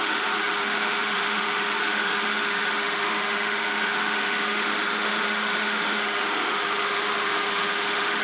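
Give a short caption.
Challenger II ultralight's engine running steadily at climb power just after takeoff, an unbroken even drone heard in the cockpit.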